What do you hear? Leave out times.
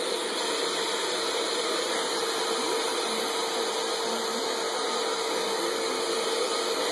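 Handheld blow dryer running steadily while drying a dog's coat: an even rush of air with a constant hum.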